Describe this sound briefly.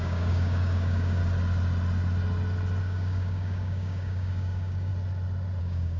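Challenger MT865C tracked tractor's diesel engine running under load as it pulls an 8-metre land leveller through the soil: a steady deep drone that fades as the machine moves away.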